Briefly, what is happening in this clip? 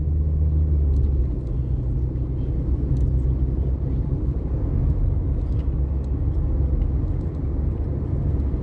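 Car engine and road noise heard from inside the cabin while driving.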